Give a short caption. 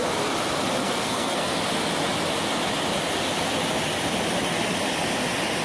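Waterfall cascading over rock into a pool.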